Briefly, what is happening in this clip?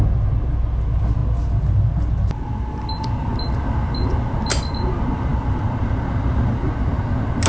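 Running noise of the Sunrise Express sleeper train (a 285-series electric train) heard inside the carriage.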